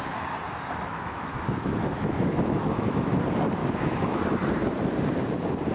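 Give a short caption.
Road traffic and an electric subway train running across a bridge.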